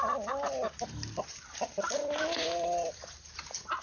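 Chickens clucking as the flock runs loose, with two longer drawn-out calls: one at the start and another about two seconds in.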